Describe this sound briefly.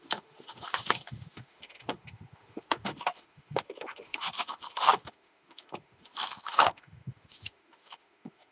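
Hands handling a cardboard box of trading-card packs and setting the foil packs down: scattered rustles, taps and scrapes.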